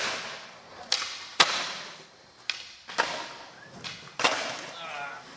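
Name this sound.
skateboard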